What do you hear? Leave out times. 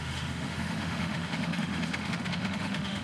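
Heavy diesel engines of Caterpillar earthmoving machines (wheel tractor-scrapers and dozers) running under load, a steady low drone whose pitch rises and falls as the machines work.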